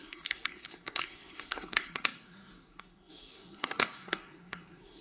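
Crumpled plastic packaging bag crinkling as it is handled in the hands, in a series of sharp, irregular crackles, the loudest cluster about three and a half seconds in.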